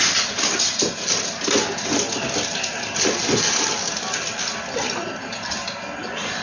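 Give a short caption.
Someone rummaging off to the side.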